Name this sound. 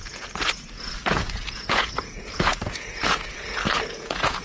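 footsteps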